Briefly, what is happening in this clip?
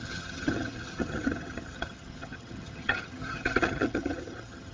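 Rustling and crunching of a foil kite being handled and laid down on crusted snow close by, with footsteps in the snow, over a steady low rumble.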